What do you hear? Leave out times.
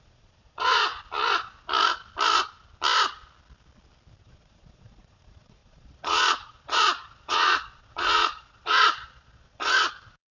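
Common raven calling.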